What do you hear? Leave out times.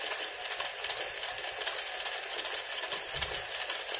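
Sewing machine stitching continuously for hand-guided machine embroidery, a fast, even run of needle strokes.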